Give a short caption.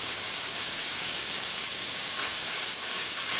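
Plasma cutter cutting through steel plate.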